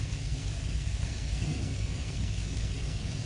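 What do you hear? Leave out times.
Car cabin noise while driving in heavy rain: a steady low rumble of the car and its tyres on the wet road, with the hiss of rain on the car.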